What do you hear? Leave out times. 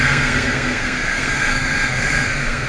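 ATV engine running at riding speed, its pitch rising and falling with the throttle.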